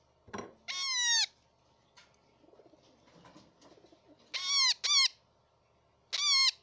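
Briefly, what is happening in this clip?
Baby rose-ringed parakeet calling over and over.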